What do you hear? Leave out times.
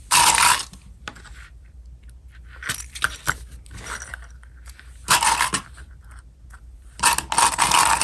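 Vinyl mesh fabric being handled and clipped on a cutting mat: light scraping and rustling, with four louder brief rustles.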